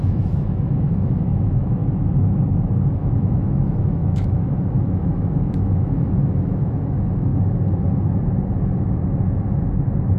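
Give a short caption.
Cabin noise inside a 2019 Honda CR-V Hybrid driving on a motorway at about 60 to 90 km/h: a steady low rumble from the road and drivetrain.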